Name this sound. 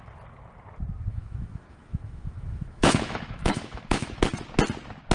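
shotgun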